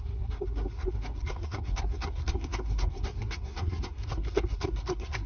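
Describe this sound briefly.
A Marugame Shake Udon plastic cup of noodles and toppings is shaken hard, and the contents rattle fast and densely against the lidded cup. There are two bouts of shaking.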